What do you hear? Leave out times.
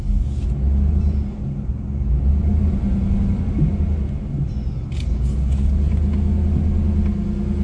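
2021 GMC Sierra X31 pickup driving through deep sand: a low, uneven rumble of engine and drivetrain that swells and eases as it works through the sand.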